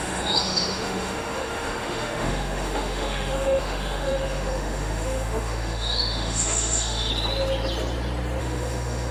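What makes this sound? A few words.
bird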